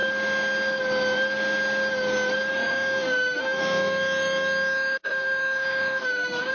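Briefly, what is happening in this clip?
DeWalt benchtop thickness planer running with a steady high whine, its pitch dipping briefly several times as the cutterhead takes load planing boards.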